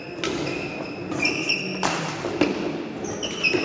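Badminton rally: several sharp racket strikes on the shuttlecock, a second or so apart, with short high squeaks of court shoes on the mat between shots.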